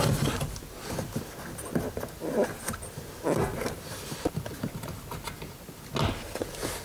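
Plastic retaining clips being pressed and twisted out by hand from a car's inner shifter boot, with light handling and rustling of the plastic trim. Scattered small clicks, the two sharpest about three and five and a half seconds in.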